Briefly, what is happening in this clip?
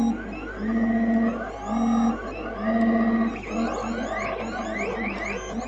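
Stepper motors of an XYZprinting da Vinci mini w+ 3D printer whining in quick rising and falling pitches as the print head moves over the bed laying down the first layer.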